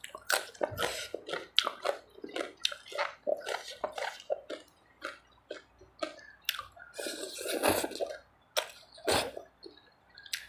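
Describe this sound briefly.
Close-miked eating sounds: wet chewing, smacking and slurping of rice noodles in spicy papaya salad, with louder crunchy bites of raw vegetable stalks.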